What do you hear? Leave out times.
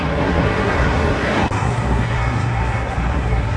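Twin-engine jet airliners on final approach, their engines giving a steady rushing noise.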